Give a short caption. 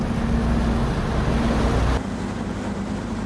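Steady hum of a motor yacht running underway on Volvo Penta IPS pod drives.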